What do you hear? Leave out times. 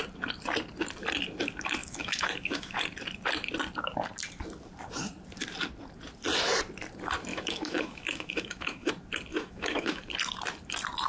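Close-miked eating sounds.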